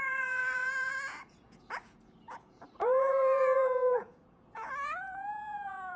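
Husky-type puppy howling in high, thin howls: one already under way slides down in pitch and stops about a second in, a short yelp follows, then a howl held at one pitch and a last one that rises and slowly falls away.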